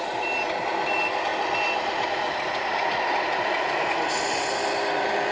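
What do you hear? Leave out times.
Sound module of a radio-controlled model truck.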